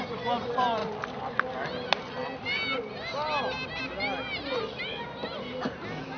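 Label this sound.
crowd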